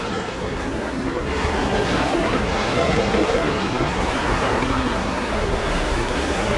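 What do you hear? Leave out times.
Surf breaking on a sandy beach.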